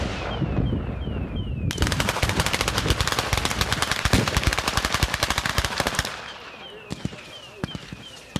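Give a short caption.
Daytime ground-level firecracker battery (batteria sanseverese) going off: a dense, rapid crackle of bangs like machine-gun fire.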